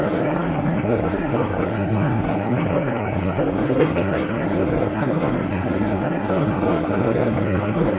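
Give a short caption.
City bus interior noise while riding: steady engine and road rumble.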